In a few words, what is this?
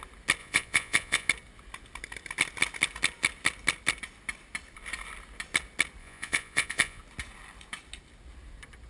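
paintball marker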